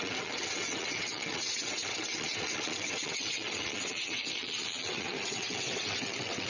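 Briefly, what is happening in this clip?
Belt-driven meat grinder running steadily, grinding crunchy ring chips fed into its hopper.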